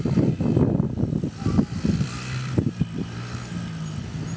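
Small dirt bike engines running as they are ridden. The sound is rough and louder for the first two seconds, then settles into a quieter, steady hum.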